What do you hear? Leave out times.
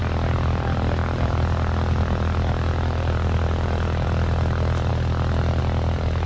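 An engine running steadily at one constant speed: a deep droning hum with several steady tones over a hiss, with no change in pitch.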